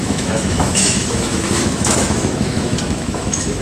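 Small rolling suitcase wheels rattling over a hard terminal floor, with footsteps, and two sharp clicks about one and two seconds in.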